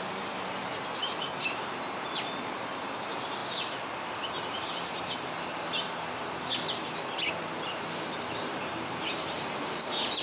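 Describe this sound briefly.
Small songbirds chirping.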